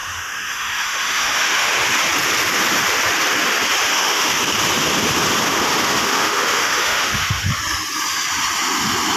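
Seawater rushing as a wave washes in at the shoreline, a rising wash of surf noise that swells from about one and a half seconds in and eases off near the end.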